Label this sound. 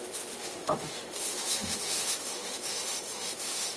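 rag rubbing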